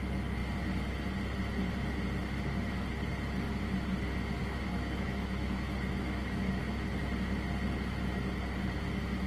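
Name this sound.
hum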